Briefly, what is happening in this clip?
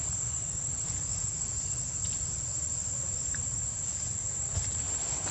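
Steady, high-pitched drone of insects, over a low, uneven rumble.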